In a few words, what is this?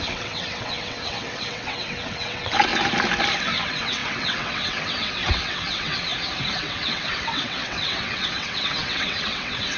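chicks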